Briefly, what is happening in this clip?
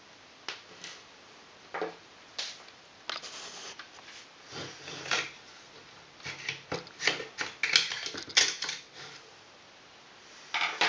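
Handling of metal parts on an M4-style airsoft rifle: irregular light clicks and short scrapes of metal as a thin metal rod is worked out through the front sight base.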